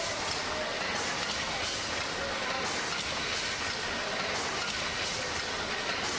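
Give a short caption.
Steam engine running: a steady hiss of steam and the even noise of working machinery.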